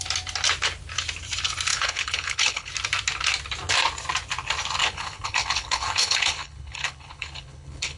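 Irregular small hard-plastic clicks and rattles as a M.A.S.K. Detonator toy vehicle and its Jacques Lafleur action figure are handled and the figure is pushed into the tight cockpit. The clicks come thick for about seven seconds, then thin out.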